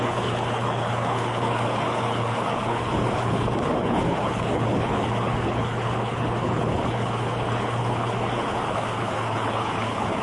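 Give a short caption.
Fishing boat's motor running at a steady speed under way, a constant low hum, with water and wind rushing past the hull.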